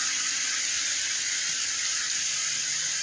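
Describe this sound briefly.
Steady rain falling on a wet street, heard as an even hiss.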